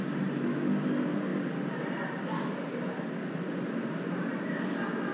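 Night insects trilling in a steady, high, finely pulsing chorus over a louder, even low rumble.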